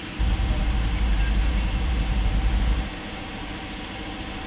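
Sportfishing boat under way: its engine drones steadily under water rushing past the hull, with a loud low rumble from about half a second in until about three seconds.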